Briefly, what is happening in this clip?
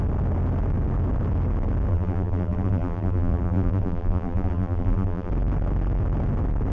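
Single-engine light aircraft's piston engine and propeller droning steadily in flight, heard from inside the cabin as a loud, even low hum with rushing noise over it.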